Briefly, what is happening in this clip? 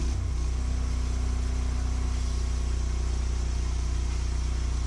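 Gasoline engine of a homemade bandsaw sawmill running.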